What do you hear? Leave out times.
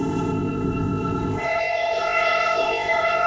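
Train horn blowing over a steady low engine rumble: a short blast.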